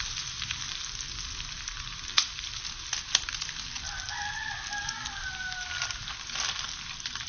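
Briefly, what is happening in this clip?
Sliced shallots and mustard seeds frying in hot coconut oil in an aluminium kadai, the tempering for sambar: a steady sizzle with frequent sharp clicks as a steel spoon stirs them. The sizzle is loudest as the onions first hit the oil and slowly eases as they cook.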